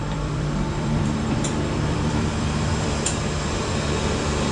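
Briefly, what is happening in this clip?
Steady drone of running machinery in a yacht's engine room, with a constant low hum.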